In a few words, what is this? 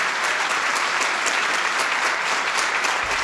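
applause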